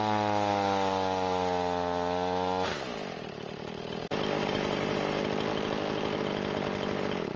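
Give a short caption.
Husqvarna 450 Rancher 50cc two-stroke chainsaw engine on a dyno.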